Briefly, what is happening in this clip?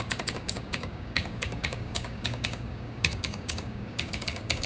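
Dataluxxx keyboard being typed on.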